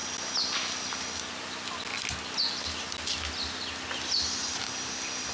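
Outdoor background with a steady high-pitched buzz and a few short, falling bird chirps. Scattered sharp knocks from handling the camcorder sound over it, the loudest about two seconds in.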